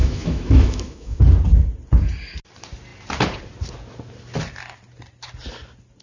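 Dull thumps and rustling from movement and handling, bunched in the first two and a half seconds with the loudest thump about one and a half seconds in, then a few light knocks and clicks.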